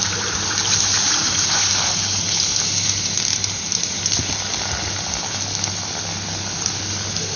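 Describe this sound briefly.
Small pooris deep-frying in hot oil as they puff up: a steady sizzle with many tiny crackles.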